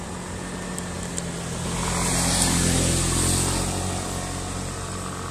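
A road vehicle going past, its sound swelling to a peak about three seconds in and then fading, over a steady low hum.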